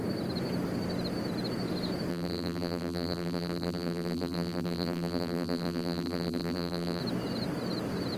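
Open-air ambience: a steady rumbling wash of wind-like noise with a low steady hum under it, and a small creature's short high chirp repeating evenly about three times a second.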